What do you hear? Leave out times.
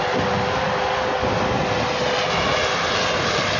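2005 Bobcat S185 skid steer loader's 56-horsepower diesel engine running steadily with a constant whine over it as the machine drives about and lifts its bucket.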